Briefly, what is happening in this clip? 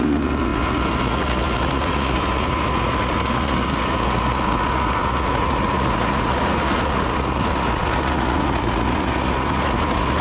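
Motorcycle engine pulling up through the gears.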